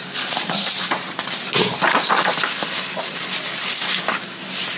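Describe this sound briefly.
Sheets of paper rustling and sliding as a loose-leaf sheet is laid over a written page. Soft scrapes and rustles come in a run.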